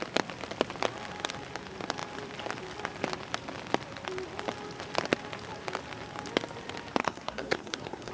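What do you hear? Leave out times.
Steady rain falling, with many sharp drop impacts close by scattered throughout.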